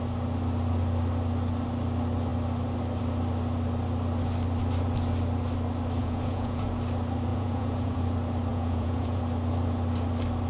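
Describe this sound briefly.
A steady low mechanical hum.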